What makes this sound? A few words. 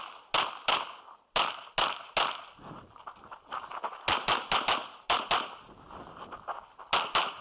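pistol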